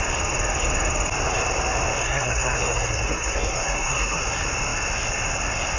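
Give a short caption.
Night insects, crickets, calling steadily: a continuous high trill with regular pulsing chirps over a faint hiss.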